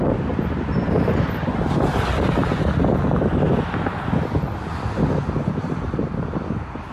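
A car driving by on a road, with wind on the microphone.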